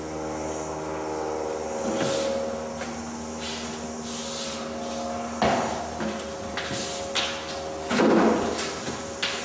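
Knocks and scraping as a length of plaster cornice is handled and pressed up into the wall-ceiling corner: a sharp knock about five and a half seconds in, then a louder thud a couple of seconds later and a few lighter clicks, over a steady low hum.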